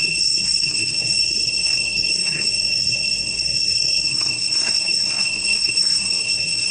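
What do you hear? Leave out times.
Steady high-pitched insect chorus, crickets or cicadas, holding a few fixed tones.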